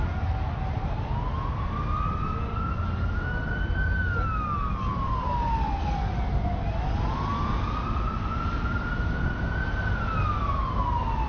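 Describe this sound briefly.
A siren sounding a slow wail.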